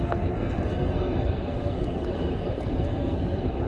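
Steady low outdoor rumble with indistinct voices of people talking in the background.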